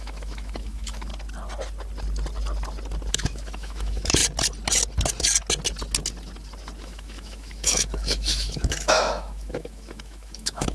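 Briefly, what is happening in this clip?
Close-miked chewing of canned sweet corn kernels: wet mouth clicks and squishes in irregular clusters, with a fork scooping kernels off a metal tray between mouthfuls.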